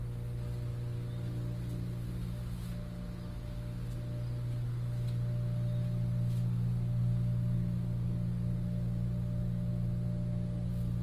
Sanmin, Kaohsiung - In the hotel room